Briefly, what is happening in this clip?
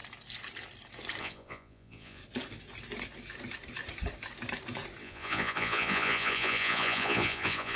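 Wire whisk stirring and beating pancake batter in a bowl.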